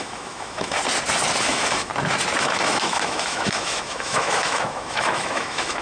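Large sheet of handmade Japanese paper (washi) rustling and crackling as it is unrolled and lifted through the air, with a cluster of sharper crackles about three seconds in.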